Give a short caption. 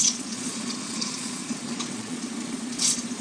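Grapefruit juice dripping and splashing into a glass jug of water as half a grapefruit is squeezed by hand, in several short splashes over a steady low hum.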